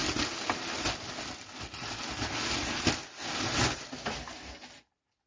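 Plastic wrapping being torn open and crumpled by hand: dense crinkling and ripping with sharp crackles. It stops abruptly about four and a half seconds in, and one short click follows near the end.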